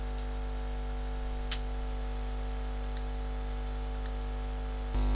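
Steady electrical hum of the recording setup, with a few faint sharp clicks from a computer being worked, about one every second or so. The hum steps up louder near the end.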